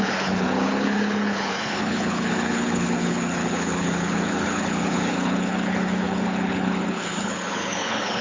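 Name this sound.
diesel engine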